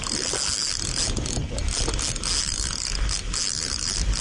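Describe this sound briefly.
Spinning fishing reel being cranked: a steady whirring of the reel's gears, broken by many brief pauses.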